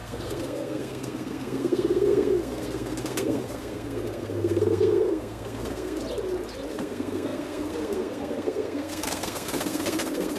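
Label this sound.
pigeon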